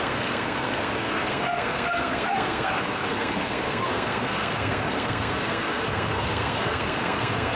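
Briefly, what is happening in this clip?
Pork sinigang broth boiling in a stainless steel pot: a steady bubbling hiss.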